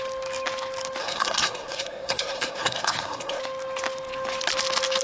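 Fingernails picking and scratching at the sealed edge of a cardboard product box, making irregular small clicks and scrapes that get busier near the end. A faint steady hum runs underneath.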